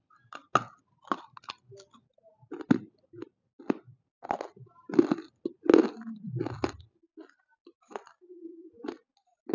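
Close-miked biting and chewing of dry, crumbly white chunks: sharp, irregular crunches about every half-second to second, loudest about five and a half seconds in.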